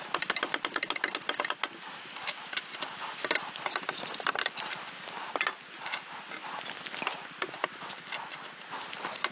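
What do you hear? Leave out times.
Framing chisel paring out the corners of the notches in a red cedar stair stringer.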